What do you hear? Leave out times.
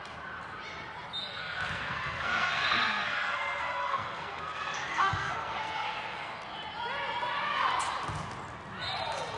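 Volleyball rally on an indoor sport court in a large, echoing hall: the ball being struck and hitting the floor, sneakers squeaking, and players calling over a constant background of voices.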